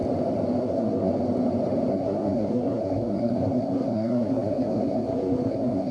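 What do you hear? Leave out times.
Steady cabin noise inside a Southwest Airlines Boeing 737 descending on approach: an even rush from the jet engines and the air over the fuselage, with a steady hum beneath it.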